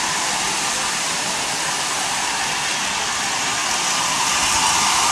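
Steady hall noise of a crowded train show, an even wash with no distinct events, growing a little louder near the end.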